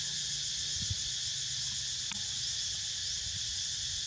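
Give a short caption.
Steady, high-pitched chorus of insects buzzing continuously, with a couple of faint ticks.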